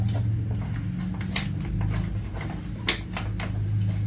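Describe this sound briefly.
Jindo mix dog crunching a hard treat: irregular sharp crunches and clicks.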